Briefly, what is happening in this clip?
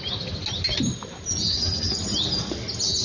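Small birds chirping and twittering in quick repeated high notes.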